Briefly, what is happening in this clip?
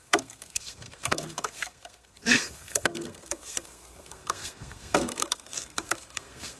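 A wooden Saxon-style mallet driving wooden wedges into a tree trunk to split it along the grain: a series of sharp wooden knocks of uneven strength.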